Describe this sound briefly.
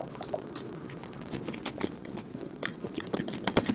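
Socket ratchet on an extension clicking irregularly as a bolt on a MAF sensor housing is turned, with light scraping of the tool against plastic.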